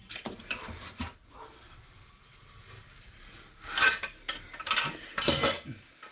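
Metal tyre levers and a motorcycle wheel rim clinking and scraping while the tyre bead is worked off the rim by hand, with rubbing of the rubber against the rim. A few louder metallic clanks come about four and five seconds in as the wheel is shifted.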